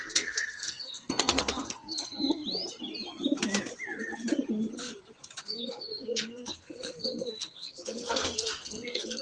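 Andhra pigeons cooing, low burbling coos repeating over and over, with a few sharp clicks and wing flutters. Several short high chirps come from smaller birds.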